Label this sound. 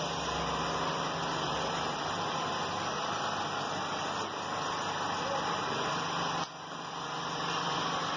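motor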